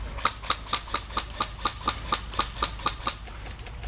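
Airsoft rifle firing a steady string of sharp shots, about four a second, which stops about three seconds in. Wind rumbles on the microphone underneath.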